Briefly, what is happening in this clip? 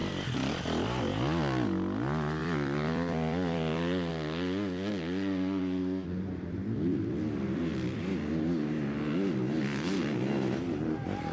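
Enduro dirt bike engines revving hard, one bike after another. The engine pitch swings rapidly up and down with the throttle as each rider powers through the turns.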